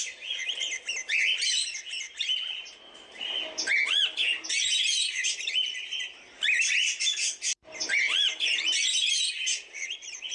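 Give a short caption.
Cockatiels chirping and calling in dense bursts of high chirps.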